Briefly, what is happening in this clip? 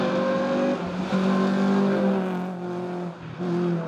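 Renault Clio rally car's engine pulling hard at full throttle. Its note climbs steadily through each gear and drops back at every shift, over and over.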